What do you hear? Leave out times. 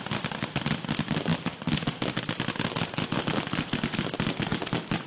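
Italian ground firework barrage (batteria).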